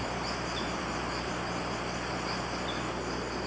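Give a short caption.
Rainforest insect chorus: a steady high-pitched chirring with a few faint short chirps over it and a low electrical hum underneath.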